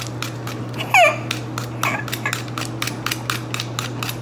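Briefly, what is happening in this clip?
A knife cutting the core out of a peeled apple: a run of small, irregular crisp clicks and cuts.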